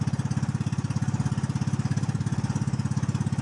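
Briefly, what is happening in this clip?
Boat engine running steadily at a constant speed: a loud, even drone that carries the boat along.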